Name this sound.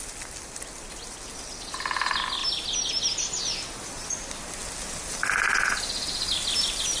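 frog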